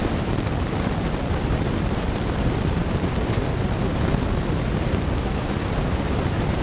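Loud, steady hiss of static noise drowning out the recording, with no voice audible through it; it starts abruptly and cuts off suddenly, like an audio glitch or a dropout filled with noise.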